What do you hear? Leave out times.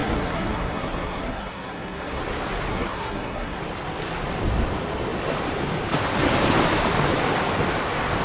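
Small waves breaking and washing up a sandy beach.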